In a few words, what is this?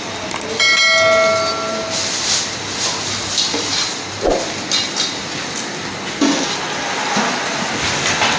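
cooking pot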